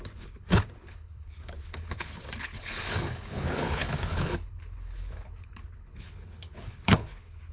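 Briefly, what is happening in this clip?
A cardboard shipping box being cut open by hand, with a utility knife slicing along the packing tape.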